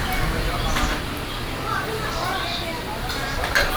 Diaohe Market, Zhongzheng Dist., Keelung City - in the market
Traffic Sound, Vendors, Walking in the market